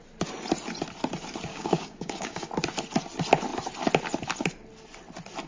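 A metal fork clicking and scraping against a polystyrene tray in quick, irregular knocks as it works grated cuttlebone into soft grated carrot and egg.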